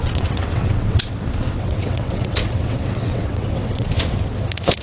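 Small wood campfire crackling, with scattered sharp pops and snaps over a low steady rumble; a loud snap about a second in and a quick run of pops near the end.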